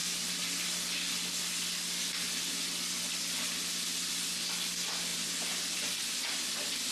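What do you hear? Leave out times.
Bacon and pan-sausage patties frying in a stainless steel skillet: a steady sizzle of hot fat, with a few sharp pops scattered through it.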